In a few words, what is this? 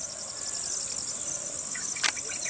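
insects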